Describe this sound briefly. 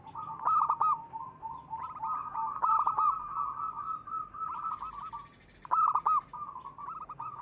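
Zebra dove (perkutut) cooing: its rapid, stuttering, rolling coo repeated in short phrases with brief gaps between them.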